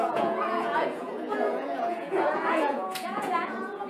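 Several people, children among them, talking over one another in a room; one sharp click about three seconds in.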